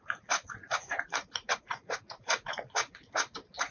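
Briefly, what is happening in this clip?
Close-miked mouth sounds of a person chewing and biting soft, saucy food.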